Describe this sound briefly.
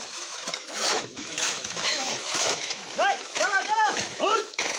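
Shovels and hoes scraping and slapping through wet concrete, with water spraying from a hose onto the slab.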